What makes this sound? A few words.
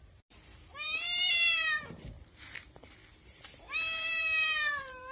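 kitten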